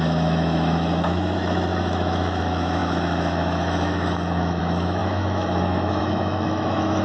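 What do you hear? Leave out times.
Old Chevrolet truck's engine running as the truck pulls away and drives off, its pitch climbing and dropping several times through the gear changes.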